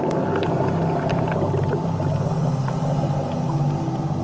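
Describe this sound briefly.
Steady low hum of a boat engine heard underwater, with scattered faint clicks.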